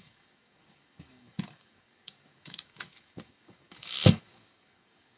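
Metal tools and fishing-reel parts handled during disassembly: scattered light clicks and taps as a hex key works a screw and the crank handle comes off, with one louder sharp clack about four seconds in.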